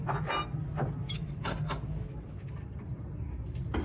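Metal clinks and taps from hand tools and a small steel gate valve being handled in a bench vise. One clink rings clearly about half a second in, and a few more come near the end, over a steady low hum.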